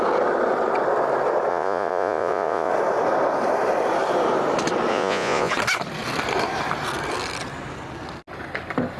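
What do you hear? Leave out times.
Skateboard wheels rolling on concrete with a steady grinding rumble.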